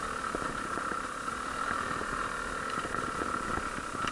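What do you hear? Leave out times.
GasGas EC300 two-stroke enduro bike engine running at a steady pitch while riding, faint and muffled, with a few sharp knocks from the bike over the trail.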